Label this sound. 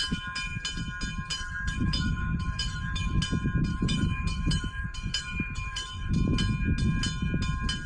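church bells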